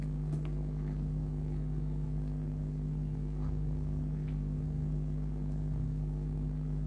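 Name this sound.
machine hum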